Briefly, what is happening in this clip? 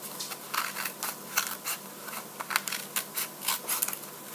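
Small scissors cutting paper: a run of short, irregular snips as the blades work around a shape.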